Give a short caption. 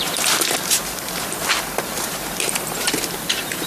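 Scattered light clicks and knocks of small objects being handled on a table.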